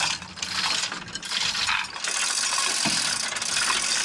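Manual chain hoists being worked by hand: chain rattling through the hoists with ratcheting clicks, in spells broken by short pauses.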